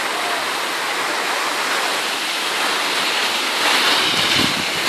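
Steady hiss of skis sliding and scraping over packed snow, mixed with wind on the microphone, swelling around four seconds in, with a short, louder burst near the end.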